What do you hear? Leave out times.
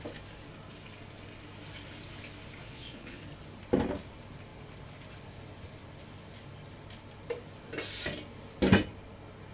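Leafy greens sizzling in a wok on a gas burner as they are stirred with chopsticks. Several sharp clacks of the chopsticks and the glass lid against the wok come through.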